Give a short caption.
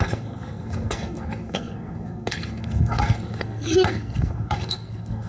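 Basketball being dribbled and bounced on an outdoor hard court.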